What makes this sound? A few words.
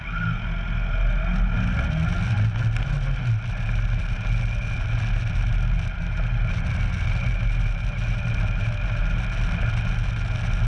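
motorcycle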